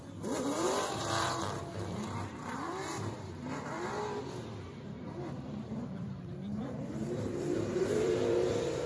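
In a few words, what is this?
car engine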